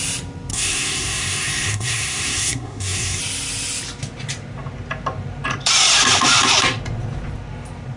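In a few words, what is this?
spray gun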